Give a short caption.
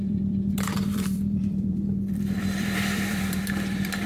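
A steady low electrical hum.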